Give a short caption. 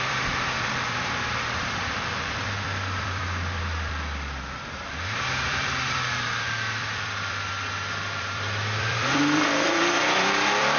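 Holden Commodore VX S II's V6 engine, fitted with extractors and a Redback sports exhaust, heard from the engine bay while driving: a steady engine drone whose pitch shifts up and down a few times as the speed changes.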